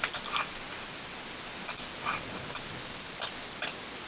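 Computer mouse buttons clicking faintly, about seven short clicks at irregular intervals, some in quick pairs, as the 3D view is dragged and rotated.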